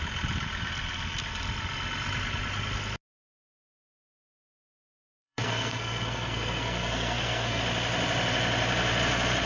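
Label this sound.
tractor engine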